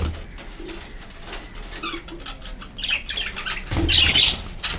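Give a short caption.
Caged budgerigars fluttering their wings and calling in irregular bursts.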